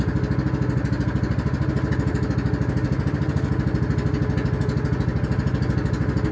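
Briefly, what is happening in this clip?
A boat's engine running steadily, an even, unchanging drone.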